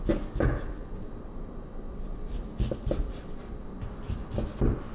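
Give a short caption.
Kitchen knife slicing through a sesame-coated kimbap roll, each cut ending in a sharp knock of the blade on the wooden cutting board.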